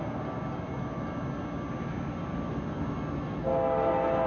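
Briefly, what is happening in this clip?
K5LA air horn on CSX C40-8W locomotive #7790 sounding a series of chord blasts.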